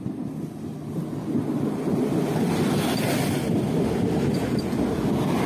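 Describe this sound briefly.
Koleje Dolnośląskie regional multiple-unit train approaching and running past close by.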